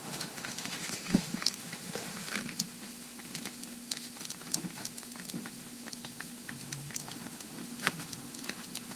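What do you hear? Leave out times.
Chihuahua puppies eating soft mash from a tray: faint, irregular little clicks of lapping and chewing, with a thin steady hum underneath.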